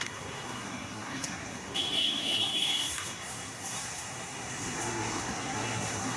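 Street noise with a motor vehicle's engine running, growing louder in the second half as the vehicle draws near. About two seconds in, a high shrill tone lasts about a second.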